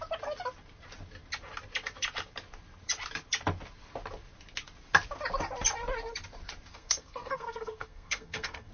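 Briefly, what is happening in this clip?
Acrylic paint squirting from squeezed plastic tubes onto bubble wrap, with short squelching, squeaky splutters (a "squidge") among many clicks and taps of plastic tubes and caps on the table.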